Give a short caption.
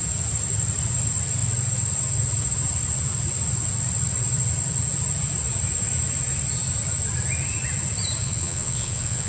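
Outdoor ambience: a steady high insect drone over a low rumble.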